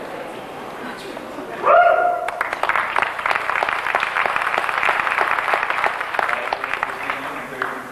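Audience applause in a hall, starting about two seconds in with one loud shout from the crowd, then steady clapping.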